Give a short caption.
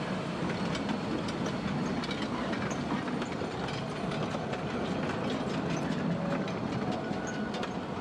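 A narrow-gauge steam train's cars rolling past close by: a steady rumble, with the wheels clicking over the rail joints.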